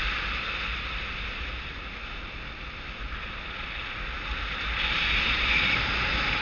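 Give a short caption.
Wind rushing over the camera microphone in paraglider flight.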